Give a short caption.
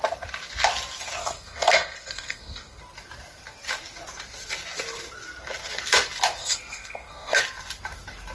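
Handling noise from a string-trimmer head and its nylon line: scattered sharp plastic clicks with light rustling as the spool is wound with line and fitted back into the head.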